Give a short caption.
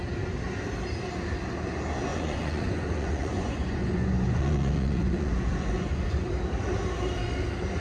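Pacific National NR class diesel-electric locomotives passing close at speed.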